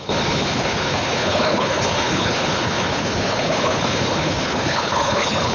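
Several wild turkey gobblers gobbling off in the distance, over a steady background hiss.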